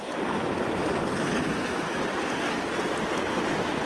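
Surf breaking against rocks, with wind buffeting the microphone; the wash swells about one and a half seconds in.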